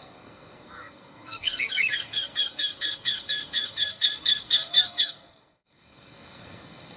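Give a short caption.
Eurasian wryneck calling.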